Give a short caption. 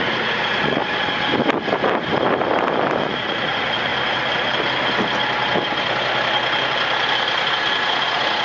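Ford LTL9000 dump truck's Caterpillar diesel engine idling steadily, with a steady high whine over the engine sound.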